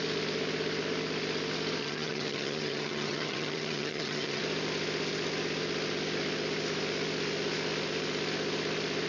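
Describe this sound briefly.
The Pratt & Whitney radial engine of a restored A6M3 Zero Model 22 fighter running steadily on a ground run, the aircraft chocked and stationary.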